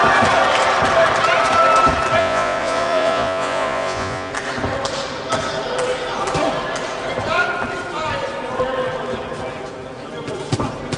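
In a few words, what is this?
boxing match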